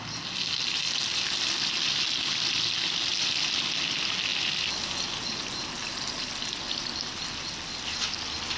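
Hot oil sizzling as a flour-battered whole onion deep-fries in a small saucepan. The sizzle swells about half a second in as the onion goes into the oil, then eases a little after the halfway point, with a few sharp pops and crackles.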